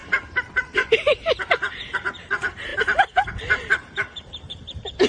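A bird calling in rapid, repeated short calls, with a louder run of calls about four and a half seconds in.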